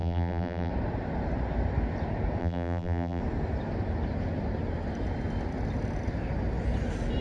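Steady low rumble of road traffic, with a few faint, short high tones in the second half.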